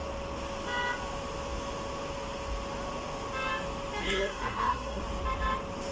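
Car horns honking in stalled traffic: one short honk about half a second in, then four short honks in quick succession in the second half, over a steady background hum.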